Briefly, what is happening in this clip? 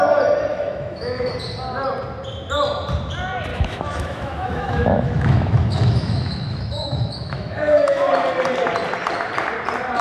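A basketball bouncing on a hardwood gym floor during play, with players and spectators calling out and shouting in the echoing hall.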